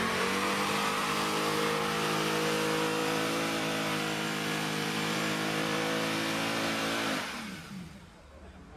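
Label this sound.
car engine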